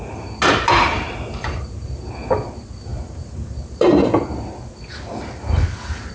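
Kitchenware knocking: two sharp knocks about three and a half seconds apart, each with a short ringing tail, and a fainter knock between them.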